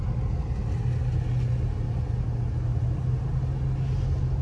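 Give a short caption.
Car driving on a wet road, heard from inside the cabin: a steady low rumble of engine and tyres.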